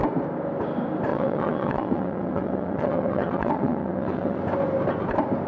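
ZV-320D powder packing machine running: a steady hum with repeated clicks and clatter from its mechanism, about two a second.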